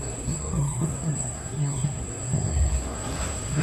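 Insects chirring in one steady high-pitched tone, with a low irregular pulsing rumble underneath.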